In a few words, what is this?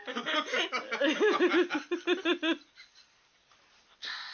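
child laughter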